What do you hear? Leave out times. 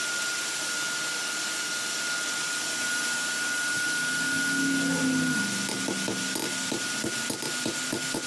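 Hand hammer forging a knife blade on a steel anvil.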